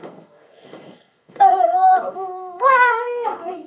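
A girl singing a short phrase of held notes, starting about one and a half seconds in: two sustained notes, then a higher one that slides back down near the end.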